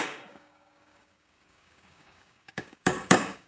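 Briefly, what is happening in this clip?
Hammer blows on a steel punch, driving a torch-heated pin seized by rust in its sleeve out of a tractor's parking brake ratchet assembly. The pin is still not giving. A handful of metallic strikes, some ringing briefly.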